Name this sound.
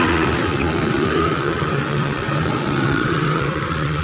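vehicle engine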